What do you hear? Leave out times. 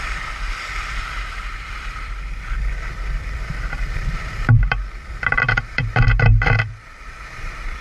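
Skis running over packed snow with a steady rushing hiss and wind on the helmet camera's microphone. Several loud bursts of scraping, rushing noise come from the ski edges biting into the snow in the turns or from gusts hitting the microphone.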